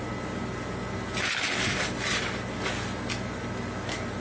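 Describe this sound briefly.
Kitten playing with a round plastic cat toy: a sharp knock.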